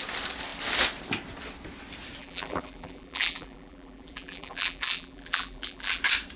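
Plastic wrapping crinkles, then an airsoft pistol's action clicks rapidly as it is worked in the hands: a run of sharp clicks, about five a second, starting about four and a half seconds in.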